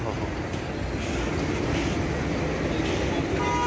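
City street traffic noise from passing cars, with a short car horn toot near the end.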